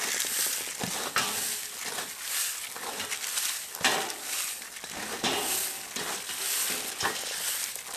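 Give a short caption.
Hands rubbing and tossing dry breadcrumbs in a large aluminium tray: an irregular crunchy rustling with small crackles as the crumbs are worked between the fingers and against the metal.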